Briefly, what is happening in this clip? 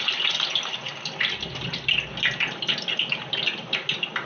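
Raw potato fries deep-frying in hot cooking oil, a dense sizzling crackle.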